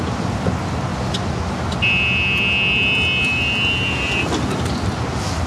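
Steady low outdoor rumble with a few faint clicks. About one and a half seconds in, a steady high tone starts, holds for about two and a half seconds, then stops.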